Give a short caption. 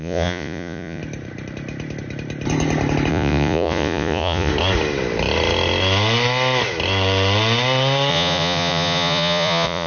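Husqvarna 365 two-stroke 65cc chainsaw running and revving, its pitch rising and falling again and again.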